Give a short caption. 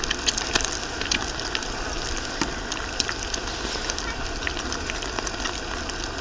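An egg frying in oil in a small pan over a camping gas stove: a faint, steady sizzle with scattered small spits and crackles of the fat.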